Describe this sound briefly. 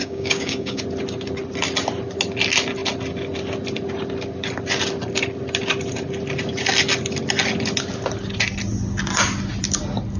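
Light, irregular clicks and ticks of a flat steel rewind spring and a plastic recoil-starter pulley being handled as the spring is worked into the pulley of a lawnmower pull-cord assembly.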